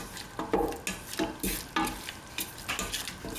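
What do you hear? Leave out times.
A spatula stirs and scrapes frying onions, shallots and tomatoes against the sides of a stainless steel pot, over a steady sizzle.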